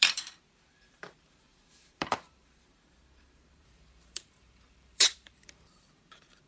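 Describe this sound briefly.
Scattered sharp taps and clicks, with a few louder knocks, of tableware and food containers being set down and handled on a hard desk: a ceramic ramekin, wooden spoons and a yogurt pack.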